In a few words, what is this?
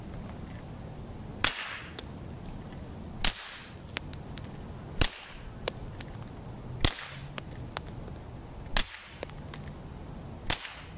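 pistol gunshot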